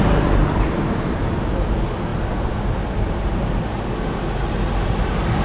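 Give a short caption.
Street traffic: motor vehicles running and passing.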